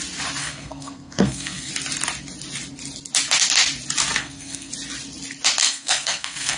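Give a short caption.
Bubble wrap crinkling and rustling as it is pulled off a boxed laptop, with many sharp crackles through the first two-thirds.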